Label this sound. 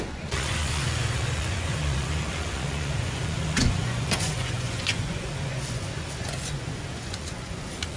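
knife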